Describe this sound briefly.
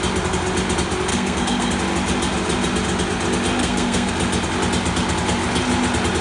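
2003 KTM 250 SX single-cylinder two-stroke engine idling steadily, with fast, even pulsing.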